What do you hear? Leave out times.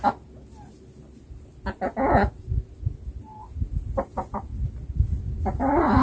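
Chickens clucking and calling in several drawn-out, wavering calls.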